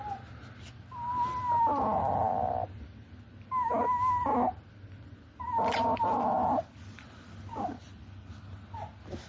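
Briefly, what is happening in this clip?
Young puppies whimpering and squealing: many short, high cries that rise and fall, repeated one after another.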